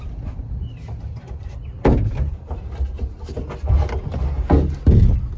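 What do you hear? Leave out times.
Clunks and sharp knocks in a truck cab as an axe is unclipped from its rubber holder clamps on the back wall behind the seat and pulled free. There are half a dozen knocks.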